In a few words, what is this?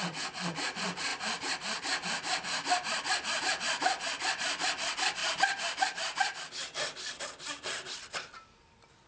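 hand saw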